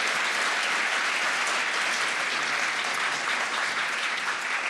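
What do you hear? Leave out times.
Audience applauding steadily.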